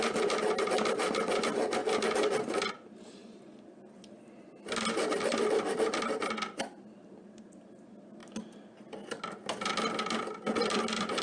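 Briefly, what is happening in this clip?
Tactix miniature hacksaw cutting through an aluminium threshold with steady back-and-forth strokes.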